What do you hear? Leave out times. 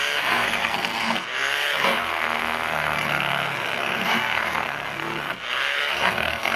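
Parkside PAMFW 12 D4 12V cordless oscillating multi-tool running with its scraper blade, scraping old paint off a wooden board.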